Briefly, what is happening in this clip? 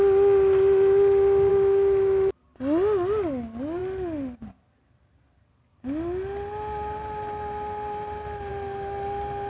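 A person making toy-engine noises with the voice.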